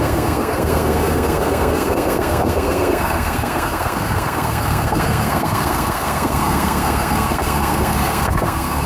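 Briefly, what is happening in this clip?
Motorcycle running along the road, its engine a steady low rumble.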